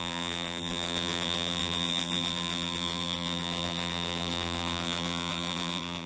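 Electric motors and gearbox of a ride-on Nissan GT-R toy car whining steadily as it drives along an asphalt path. The whine stops shortly before the end.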